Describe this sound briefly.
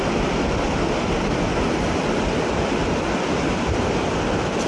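Shallow river riffle: a steady rush of water flowing over rocks.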